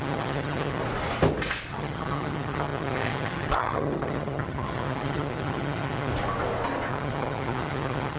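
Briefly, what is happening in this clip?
Bowling alley din: the steady rumble of balls rolling down the lanes.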